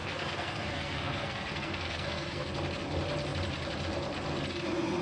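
Electric drain-cleaning machine spinning a steel spiral cable inside a greasy drain pipe, the whirling cable rattling and clattering against the pipe as it works. The rattle starts suddenly and keeps up evenly.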